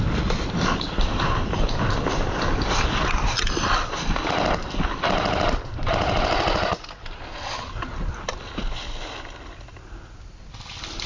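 Three rapid full-auto bursts from an airsoft electric gun, each a fast, even rattle of shots, about four and a half to seven seconds in. Before them comes the jostling noise of a player moving with his gear.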